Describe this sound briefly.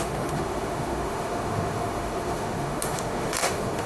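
Cardboard packaging being handled and opened: scattered short clicks and rustles as the box flaps and inner tray are worked and the shrink-wrapped power bank is slid out.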